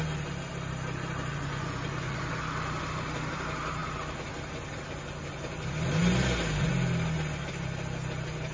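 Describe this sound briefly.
Audi A3 Sportback 8P engine idling steadily.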